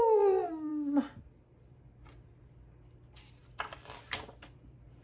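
A voice calls out "Badaboum!", the last part drawn out and falling in pitch for about a second. Around four seconds in, a picture-book page is turned with a short papery rustle.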